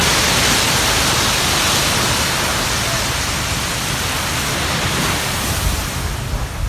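Small waves breaking and washing onto a sandy beach, a steady hiss of surf, with wind gusting on the microphone.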